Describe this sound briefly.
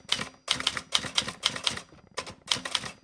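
Manual typewriter typing in quick runs of keystrokes.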